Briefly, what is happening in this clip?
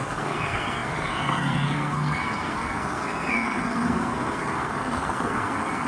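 A steady background hiss with faint, short, high-pitched bird calls scattered through it.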